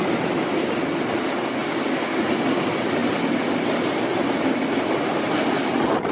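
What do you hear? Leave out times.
Long freight train of fuel tank wagons rolling past close by: a steady rumble and rattle of steel wheels on rails.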